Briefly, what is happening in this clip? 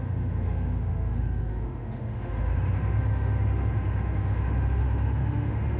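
Mercedes-Benz Citaro O530 city bus's diesel engine idling at a standstill, a steady low rumble.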